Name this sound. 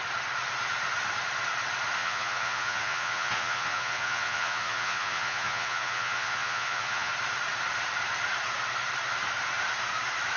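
motorcycle engine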